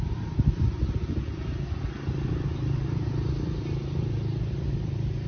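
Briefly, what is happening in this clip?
Low, steady rumble of a distant engine.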